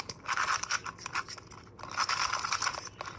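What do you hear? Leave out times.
GAN 2x2 speed cube being turned quickly by hand.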